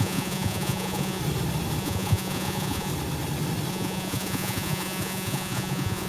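CA-3000 bubble vegetable washing machine running with its recirculating water pump switched on: a steady, even motor hum over a constant hiss.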